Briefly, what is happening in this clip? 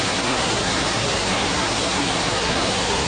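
Stream water rushing over rocks: a loud, steady, unbroken rush.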